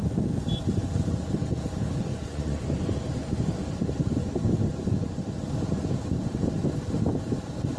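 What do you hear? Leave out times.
Wind buffeting the microphone of a motorcycle moving at road speed, with the engine and tyre noise running underneath.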